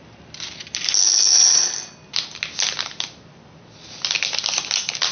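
Handling noise of a candy kit: a loud, brief rustle about half a second in, a few sharp crackles, then dense crinkling of a chocolate bar's foil wrapper as the bar is slid out of it.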